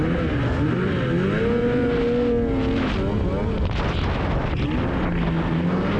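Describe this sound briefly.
Two-stroke snowmobile engine running hard, its pitch climbing and dropping again and again as the throttle is worked, over a steady rushing noise.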